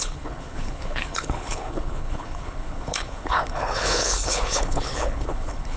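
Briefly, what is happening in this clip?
Close-miked chewing and biting of soft braised intestine, many sharp, wet mouth clicks and smacks.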